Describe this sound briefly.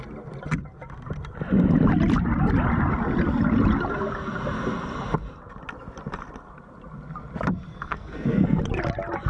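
Scuba diver breathing through a regulator underwater.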